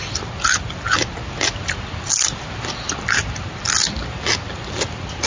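Crisp crunching as a raw young garden radish is bitten and chewed: short, sharp crunches at irregular intervals, about one every half second to a second, the loudest near the middle.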